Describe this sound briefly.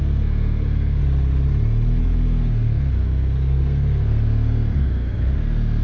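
BMW R1200GS Adventure's boxer twin engine under way, its pitch rising and dropping back several times as the throttle is opened and eased off.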